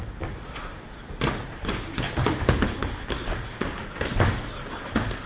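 Boxing gloves thudding and slapping as punches land in a sparring exchange: a dense run of sharp hits starting about a second in.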